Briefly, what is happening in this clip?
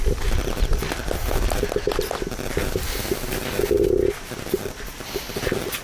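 Soft, irregular footfalls over a low rumble.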